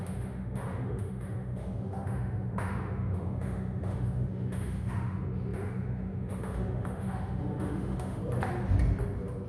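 Table tennis ball clicking back and forth off bats and table in a rally, about two or three sharp knocks a second, over a steady low hum of the hall. A louder low thump comes about eight and a half seconds in.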